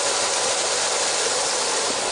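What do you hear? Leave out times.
Minced beef sizzling in a frying pan over a gas flame, a steady hiss.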